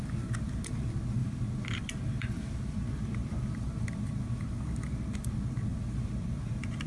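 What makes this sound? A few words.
screwdriver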